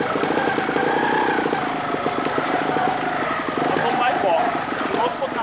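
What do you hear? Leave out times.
Two-stroke Gas Gas trials motorcycle blipping its throttle in several short revs as it clambers over rocks, over a steady murmur of spectators' voices.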